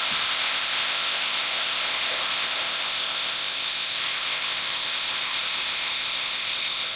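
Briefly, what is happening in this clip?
Steam locomotive hissing steam steadily.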